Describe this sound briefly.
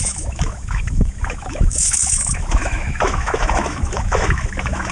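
Wind buffeting the microphone in a steady low rumble, with small waves lapping against the boat and scattered light knocks.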